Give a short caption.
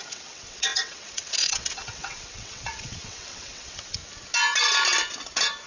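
Metal utensil clinking and scraping against an enamel cooking pot of macaroni on a clay stove.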